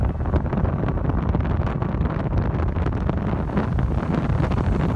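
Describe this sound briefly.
Wind buffeting the microphone over the steady low rumble of a moving vehicle.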